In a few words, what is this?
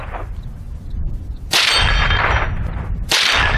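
rifle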